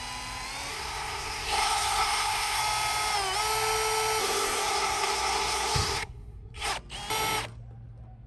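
Electric drill with a 5/32 bit drilling into the plastic spoiler retaining clips in a car's trunk lid. The motor whine rises in pitch as it spins up, gets louder about one and a half seconds in, sags briefly as the bit loads, and stops about six seconds in, followed by two short bursts of the drill.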